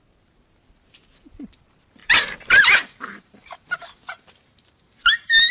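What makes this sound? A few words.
chicken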